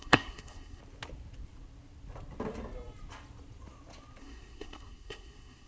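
A toddler's footsteps on pavement with scattered light taps. A single sharp knock about a third of a second in is the loudest sound, and a child briefly vocalises near the middle.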